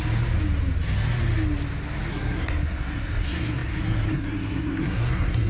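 Engine of a log-laden truck running under load as it crawls along a rutted sandy track, its note rising and falling over a heavy low rumble. A single sharp click about halfway through.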